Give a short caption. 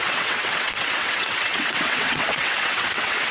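Steady rain falling, an even patter of many separate drops.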